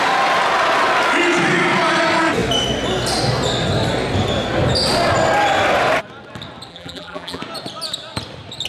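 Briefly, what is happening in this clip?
Basketball game sound in a gym: the ball bouncing on the court among indistinct shouting voices of players and spectators, echoing in the hall. The level jumps abruptly where game clips are cut together.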